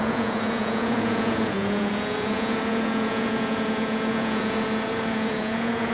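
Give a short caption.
MJX Bugs 2 quadcopter's brushless motors and propellers whining steadily in flight, heard from the camera on board, their pitch drifting up and down as the throttle changes.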